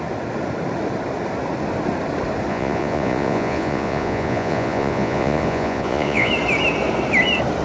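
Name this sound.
outdoor ambience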